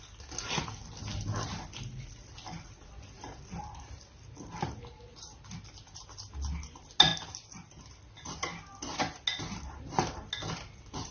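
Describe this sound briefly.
Wire whisk beating flour, egg and milk into batter in a glass bowl: a faint, continual scraping and clicking of the metal wires against the glass, with three sharper knocks against the bowl.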